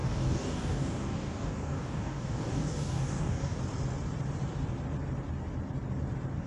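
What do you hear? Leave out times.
Steady road noise inside a moving car's cabin: a low engine-and-tyre drone with an even hiss of tyres on asphalt.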